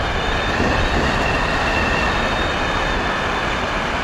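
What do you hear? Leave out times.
Air rushing over a model aircraft in flight, with its motor and propeller tone.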